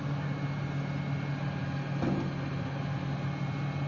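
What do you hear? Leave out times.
Komatsu PC300 LC hydraulic excavator's diesel engine running at a steady pitch while the machine works its boom and bucket.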